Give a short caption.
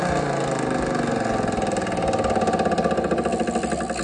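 Mini 3D-printed Thunderbolt-style dual-tone siren winding down. Its wail falls steadily in pitch and fades, turning into a fast flutter as the rotor slows.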